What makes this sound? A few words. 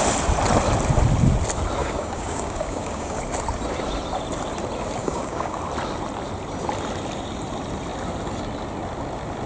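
dog splashing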